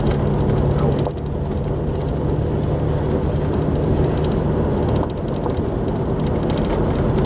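Jeep driving on a gravel dirt road, heard from inside the cab: a steady engine drone with tyre and road noise and occasional faint clicks and rattles.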